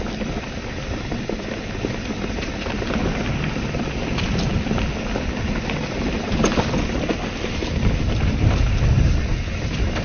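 Titanium mountain bike rolling along dirt singletrack strewn with dry leaves: steady tyre rumble and rattle with scattered sharp clicks, and wind buffeting the microphone.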